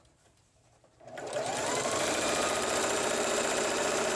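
Electric sewing machine starting about a second in, its motor whirring up in pitch to a steady fast run as it stitches a folded hem in light fabric.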